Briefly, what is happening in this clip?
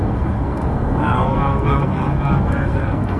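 Steady road noise inside a moving car's cabin, a low rumble.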